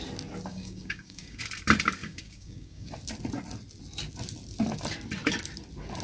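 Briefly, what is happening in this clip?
Kitchen knife cutting through raw cauliflower stalks and florets.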